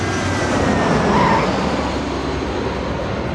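Jet airliner engine noise, a steady rush that swells to a peak about one and a half seconds in and then eases off, with a faint falling whine: a plane coming in to land.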